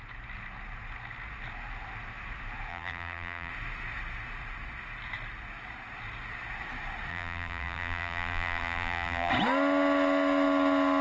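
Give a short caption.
Model airplane's electric motor and propeller running with a steady high-pitched whine.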